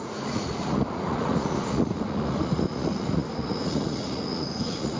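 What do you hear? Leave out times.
Long diesel-hauled freight train of loaded steel-coil wagons rolling past, with steady rumbling wheel and wagon noise.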